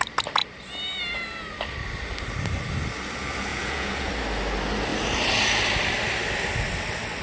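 Orange tabby cat giving two short meows, about half a second in and again near the end. Just before the first meow come a few sharp clicks, and in the middle a rushing noise swells and fades.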